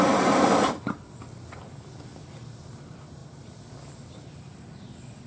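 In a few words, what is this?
powder ignition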